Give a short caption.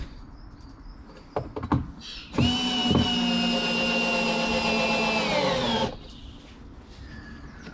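Cordless drill-driver driving screws into a wooden box frame.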